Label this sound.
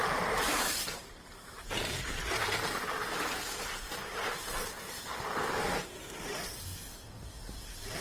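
bicycle tyres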